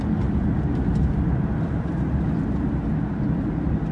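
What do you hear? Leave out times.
Steady road and engine noise heard inside a car's cabin as it drives along at speed: a low, even rumble.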